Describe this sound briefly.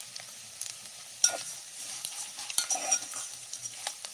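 Small omena fish frying in oil in a metal sufuria, a steady faint sizzle, while a metal spoon stirs them and scrapes and clicks against the pot.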